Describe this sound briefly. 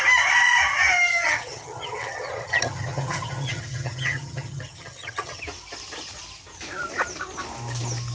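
A flock of heritage chickens clucking as they feed.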